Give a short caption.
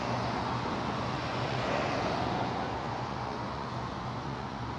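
Road traffic on a multi-lane street.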